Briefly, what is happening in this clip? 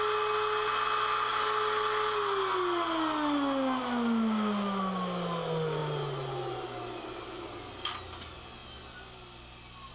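Suction motor of a homemade vacuum former running with a steady whine while it pulls heated milk-jug HDPE sheet down over a part.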